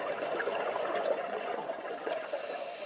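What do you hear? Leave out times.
Scuba diver breathing through a regulator underwater.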